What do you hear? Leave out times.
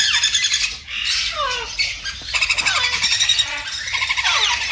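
Baby sun conures squawking over and over while being syringe-fed, a steady run of short, harsh calls that each drop quickly in pitch: the food-begging calls of hand-fed parrot chicks.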